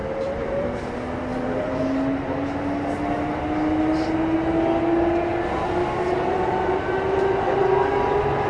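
Kintetsu 8600 series electric train running, heard from on board: motor and gear whine rising steadily in pitch over the rumble of the wheels as the train accelerates.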